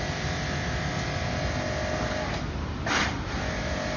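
A steady low background rumble with a faint hum, broken about three seconds in by one short, sharp, noisy burst, the loudest sound here.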